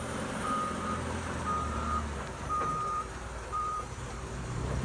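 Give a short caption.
Sound module of a radio-controlled toy wheel loader: a simulated diesel engine running with a steady low hum, and a reversing beeper sounding in three spells of evenly spaced beeps.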